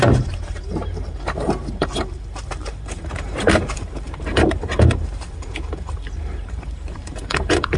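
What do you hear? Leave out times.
Handling noises from hand work around a car battery in an engine bay.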